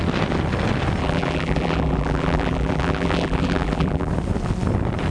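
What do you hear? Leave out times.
A drone's motors and propellers whir steadily, picked up by the camera on the drone itself. Heavy wind buffets the microphone over a low, even motor hum.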